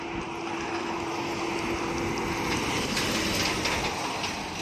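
Container truck passing at highway speed, its engine and tyre noise swelling as it draws close, with a steady hum that fades out about three and a half seconds in.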